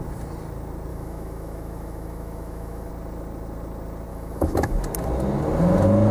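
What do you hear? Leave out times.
BMW X3 xDrive20d's 2.0-litre turbocharged four-cylinder diesel heard inside the cabin.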